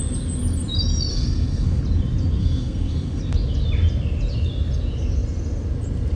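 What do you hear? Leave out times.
Songbirds chirping and singing in short, scattered phrases.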